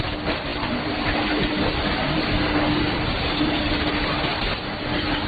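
Shortwave AM reception through a software-defined radio: a dense hiss of static and atmospheric noise, with a low steady tone that cuts out and returns several times, and no clear programme audio.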